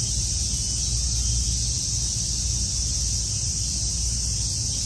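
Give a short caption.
A steady, high-pitched chorus of summer cicadas, with a low hum underneath.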